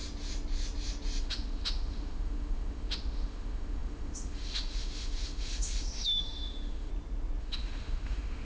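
A small bird perched on overhead wires calling: sharp short chips and quick runs of rapid high notes, with one high whistle that slides down in pitch about six and a half seconds in. A steady low rumble and a faint hum sit underneath.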